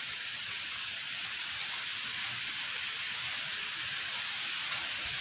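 Steady outdoor background hiss, with faint rustling of hands setting a string snare among thin sticks and a small sharp click about four and a half seconds in.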